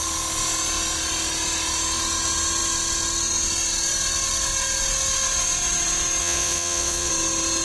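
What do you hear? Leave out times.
HK-450 electric RC helicopter in flight.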